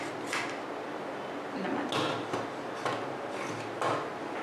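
Beetroot being sliced on a wooden mandoline slicer: two quick slicing strokes, then several sharp wooden knocks as the slicer is handled, the loudest about two seconds in and another near the end.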